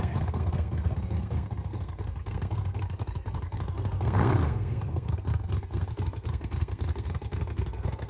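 Loud rumbling of gasser drag cars' engines running in the staging lanes, a fast, rough firing pulse with a deep low end. About halfway through, one engine's sound swells and then fades.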